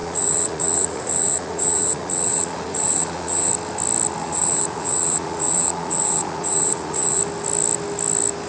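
Insect chirping steadily in an even rhythm, about two short, high-pitched chirps a second, over a faint background hiss.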